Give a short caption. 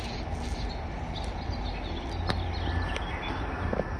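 Outdoor ambience: scattered faint bird chirps over a steady low rumble.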